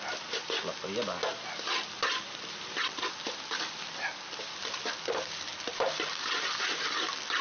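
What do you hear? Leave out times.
Sliced shallots sizzling in hot oil in a metal wok while a metal spatula stirs, scraping and clicking against the pan.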